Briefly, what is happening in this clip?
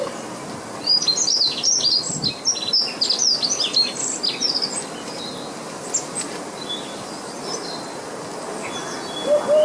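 Woodland birdsong.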